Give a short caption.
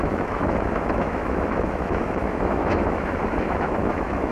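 Steady rushing noise with a low hum underneath and a few scattered faint clicks.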